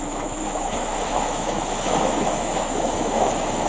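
Steady rushing of river water, with a constant high-pitched insect drone over it.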